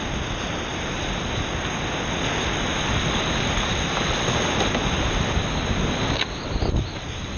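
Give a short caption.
Continuous rushing of whitewater river rapids churning close around a canoe running through them.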